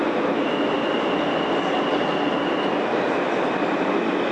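R160 subway car running at speed, heard from inside the car: a steady, dense rumble and rush of wheels on rail. A faint thin high tone rides over it for about two and a half seconds, starting about half a second in.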